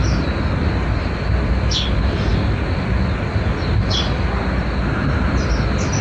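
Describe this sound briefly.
Outdoor bird calls over a steady background hum.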